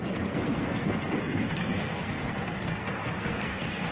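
Steady low rumble of a boat's engine running, with wind buffeting the microphone.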